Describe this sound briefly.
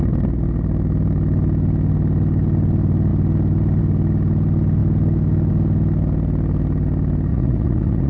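Triumph Scrambler 1200 XC's 1200 cc parallel-twin engine running steadily at cruising speed under way.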